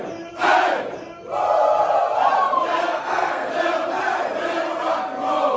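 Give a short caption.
A large group of soldiers' voices chanting and shouting in unison.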